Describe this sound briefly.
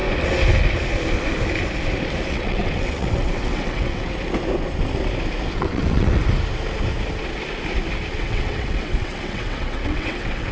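Wind buffeting the microphone of a helmet- or body-mounted action camera while riding at speed on an electric scooter.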